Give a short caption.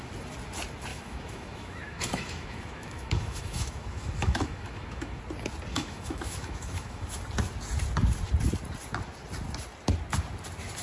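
Outdoor yard activity: scattered light thumps and sharp clicks over a low, uneven rumble.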